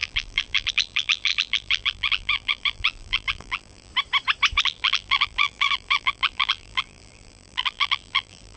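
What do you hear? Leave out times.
Bulbul calls used as a decoy.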